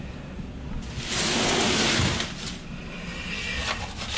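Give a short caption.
Cardboard shipping box and its corrugated packing being handled.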